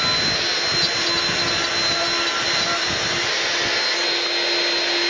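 A CNC router's spindle running and cutting, with a shop vacuum drawing dust through the dust shoe: a steady whine over the vacuum's rush of air. Near the end the whine begins to fall in pitch.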